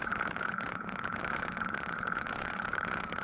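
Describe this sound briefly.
Steady riding noise of a Gazelle Paris C7 e-bike rolling along a tarmac cycle path, an unchanging hum with no breaks.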